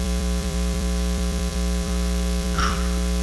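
Steady electrical mains hum, a buzz with many overtones, carried through the church sound system while no one speaks. A brief faint noise comes a little under three seconds in.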